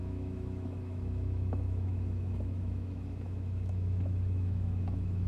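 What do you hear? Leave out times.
Low, steady rumbling drone of a suspense film score.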